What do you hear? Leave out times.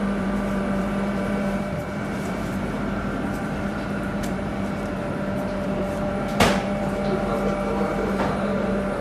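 Steady hum of bakery kitchen machinery with fixed tones, over scattered metal knocks and clatter from baking trays and the oven door being handled.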